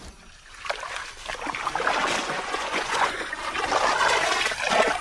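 Shallow marsh water splashing and sloshing among water hyacinth as something moves through it, starting about half a second in and growing louder.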